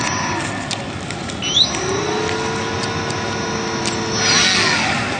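Twin motors and propellers of a radio-controlled Hangar 9 Twin Otter floatplane model running as it taxis on the water: a steady whine that swells briefly near the end.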